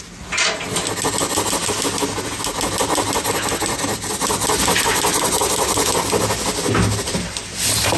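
Pencil lead scratching on drawing paper in a run of quick hatching strokes, several a second, shading a shadow area of a sketch. A soft thump near the end.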